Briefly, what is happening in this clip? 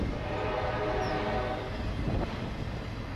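CSX freight train passing close by: the locomotive's air horn sounds, trailing off early.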